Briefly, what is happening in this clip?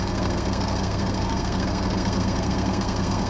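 Washing machine running with a loud, steady humming drone.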